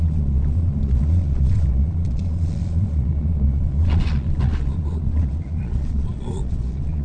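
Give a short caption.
A car driving, heard from inside: a steady low rumble of engine and road, with a couple of brief clicks.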